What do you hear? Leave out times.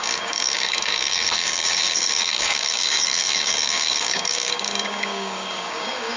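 Hand-crank winch of a Sky Hook lifting crane being wound to hoist a heavy lathe chuck.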